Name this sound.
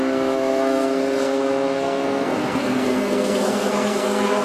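race car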